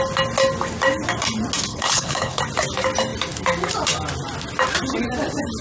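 Metal spoon clinking rapidly and unevenly against a stainless steel mixing bowl as okonomiyaki batter is stirred and scraped out, over the steady sizzle of the hot griddle. The clinking stops about four and a half seconds in, leaving the sizzle.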